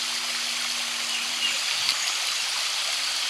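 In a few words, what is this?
creek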